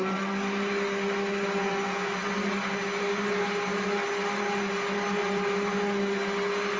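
Hand-held immersion blender running steadily in a cup of liquid, whipping it to froth, with an even motor hum; it is switched off and stops abruptly near the end.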